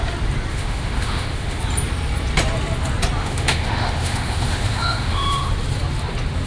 Zhongshan Rd., Houlong Township 苗栗縣 - At the intersection
In front of the convenience store, At the intersection, Traffic sound, Market sound
Houlong Township, Miaoli County, Taiwan, 24 March 2017, ~10:00